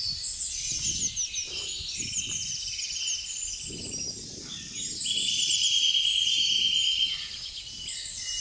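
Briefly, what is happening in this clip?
Several songbirds singing at once, their phrases overlapping.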